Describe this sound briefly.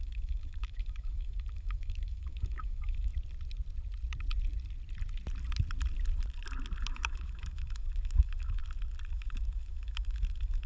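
Underwater sound through a GoPro's waterproof housing: a steady, muffled low rumble of water with many sharp scattered clicks and crackles.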